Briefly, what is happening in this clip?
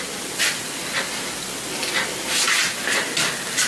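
Electric drum carder running, its toothed drums combing wool: faint, irregular scratchy rustles and light clicks.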